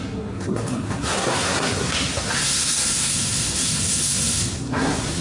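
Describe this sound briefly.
Hissing jet of pressurised air or spray.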